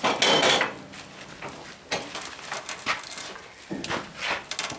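Knocks and metallic clanks as a big white pine log is levered and turned on a portable band sawmill's steel bed with a hand log-turning tool. The loudest clank comes about half a second in, and lighter knocks follow every second or so.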